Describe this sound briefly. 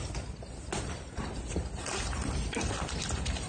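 Books being handled and stacked: scattered light knocks and rustles.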